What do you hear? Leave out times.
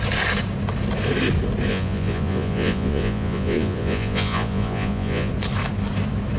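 Chunks of white freezer frost and shaved ice being bitten and chewed close to the microphone: scattered crisp crunches and crackles at irregular intervals, over a steady low hum.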